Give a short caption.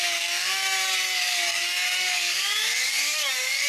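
Handheld Dremel-type rotary tool running steadily at high speed with a small cloth buffing wheel pressed against a painted motorcycle wheel, its whine wavering up and down in pitch as the load on the bit changes.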